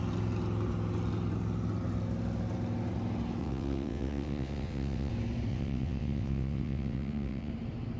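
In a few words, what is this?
car engine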